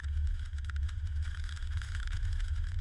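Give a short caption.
Car driving on a wet road, heard from a microphone mounted outside the car: heavy wind buffeting on the microphone with a steady hiss of tyres on the wet road and spray.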